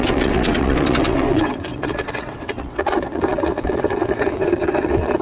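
Battery hold-down clamp being fitted over a car's 12-volt battery and its nut run down with a ratchet and socket: scattered metallic clicks and taps. A low steady hum runs underneath.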